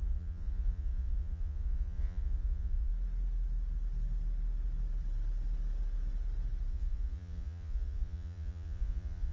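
Truck engine idling: a loud, steady low drone that holds level throughout.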